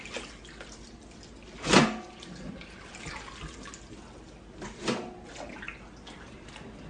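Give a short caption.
Chopped cabbage lifted by the handful out of a bowl of soaking water and dropped into a mesh strainer in a stainless steel sink: water dripping and splashing, with several sharper splashes.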